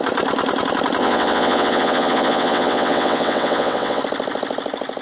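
Kirloskar Comet single-cylinder diesel engine running just after being started following a tappet adjustment, its valve gear open with the rocker cover off: a rapid, even knocking beat that quickens in the first second, then grows quieter toward the end.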